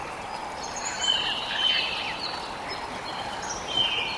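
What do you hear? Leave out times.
Wild birds chirping in the bush, many short descending chirps repeated throughout over a steady background hiss.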